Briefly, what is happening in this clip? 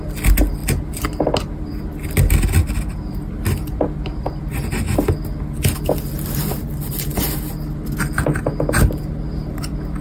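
Hand carving gouge cutting into a woodblock: irregular short scraping cuts with small chip snaps, over a faint steady low hum.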